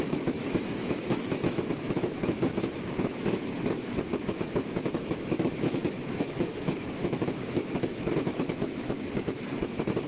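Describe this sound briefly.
Aerial fireworks in a continuous, dense barrage of bangs and crackling.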